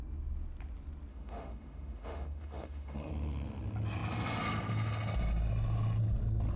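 A wolf growling and snarling for about two seconds, starting about three and a half seconds in, over a deep steady rumble.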